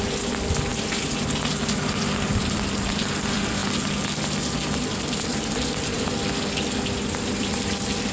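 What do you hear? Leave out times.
Light rain pattering steadily in fine crackles, with a steady low hum underneath.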